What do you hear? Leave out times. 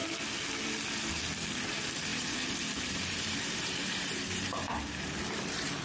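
Chicken and masala sizzling in a kadai as water is poured in and stirred with a spatula.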